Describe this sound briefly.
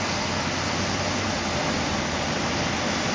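A tractor-trailer fire burning, heard as a steady dense noise mixed with running fire-engine motors.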